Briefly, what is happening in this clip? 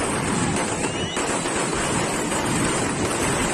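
Ground firework fountains spraying sparks: a loud, steady rushing hiss with no separate bangs, dipping briefly a couple of times.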